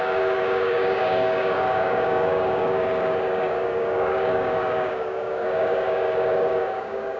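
Steam locomotive whistle blowing one long, steady blast of several tones sounding together, dipping briefly about four and a half seconds in and easing off near the end.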